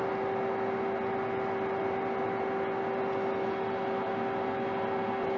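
Steady hum of running machinery: an even whir with a constant mid-pitched tone and a fainter higher one, holding level throughout.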